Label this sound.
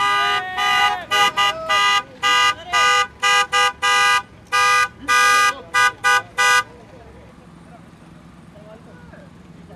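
car horn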